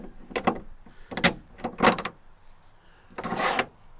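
Tie-down cleat being fitted into and slid along a Toyota Tacoma's bed-side deck rail channel: a few short clicks and rattles, then a longer scrape near the end.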